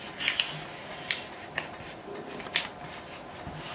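A sheet of paper being folded and creased by hand: about five faint, short crinkles in the first three seconds.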